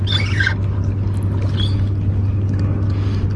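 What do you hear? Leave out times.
A steady low motor drone, like an engine running.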